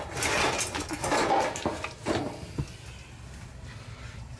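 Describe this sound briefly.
Stored clutter being handled and shifted by hand: irregular clattering, rustling and a few sharp knocks as items are moved aside, over a steady low hum.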